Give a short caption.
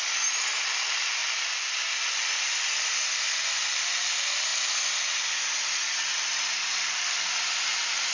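Oliver farm tractor's diesel engine pulling a weight-transfer sled at full throttle.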